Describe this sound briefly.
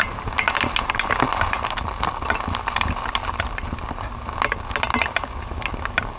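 Rain drops tapping irregularly on the camera.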